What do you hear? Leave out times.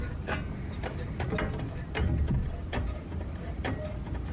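Hydraulic floor jack being pumped by hand to lift a brake rotor: clicks and knocks from the handle strokes.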